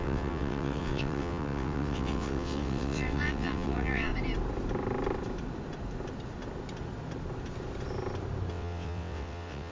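Steady road and engine rumble heard inside a moving car's cabin. A brief voice comes in about three to four seconds in, and there are scattered light clicks.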